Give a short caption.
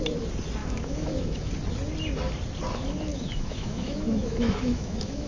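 A dove cooing over and over in a steady series of soft, low coos, each rising and falling in pitch, with a few faint higher bird chirps.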